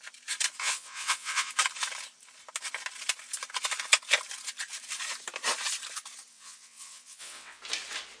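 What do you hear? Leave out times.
Cardboard parcel being opened and unpacked by hand: a busy run of small clicks, scrapes and crackly rustling as the flaps and packing are handled.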